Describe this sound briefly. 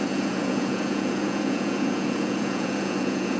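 Steady mechanical hum with a constant low tone, unchanging throughout.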